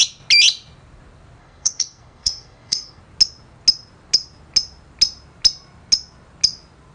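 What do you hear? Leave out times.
Fischer's lovebird chirping.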